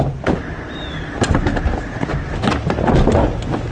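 A scuffle against the side of a school bus: an uneven string of knocks, thumps and scrapes from bodies, hands and a canvas bag hitting the bus panel and shoes on the pavement.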